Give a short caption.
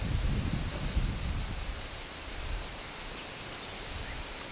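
Insects chirping outdoors: a faint, steady, high-pitched pulsing trill that runs on evenly.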